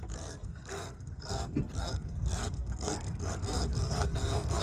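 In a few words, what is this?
scraping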